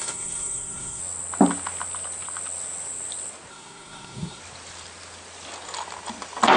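Insects droning high and steady until the sound cuts off abruptly about three seconds in, over light clicks and knocks as a plastic solvent bottle is opened and tipped over a plastic tub of parts. A sharp knock near the end is the loudest sound.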